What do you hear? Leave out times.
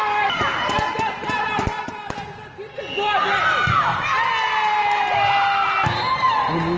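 Volleyball players and spectators shouting and cheering in a large echoing gym, many voices at once with some long held calls.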